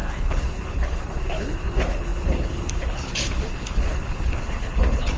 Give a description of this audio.
Köln, Mediapark, pedestrian bridge, busy train traffic here all day and night, (Sony PCM D50, Primo EM172)